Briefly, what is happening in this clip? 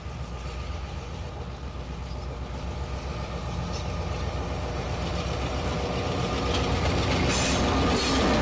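Victorian Railways T-class diesel locomotive T411 pulling away with a train of vintage coaches. Its diesel engine throbs steadily and grows gradually louder as it approaches and passes.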